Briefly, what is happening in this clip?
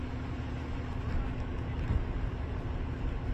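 Steady outdoor rumble and hiss with a constant low hum underneath, unbroken and with no distinct events.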